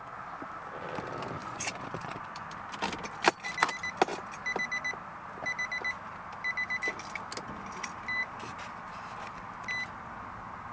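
Keys jangling and clicking in the cabin of a 2005 Infiniti G35 Coupe, with the engine off. From about four and a half seconds in, the car's warning chime beeps in short runs of quick high beeps.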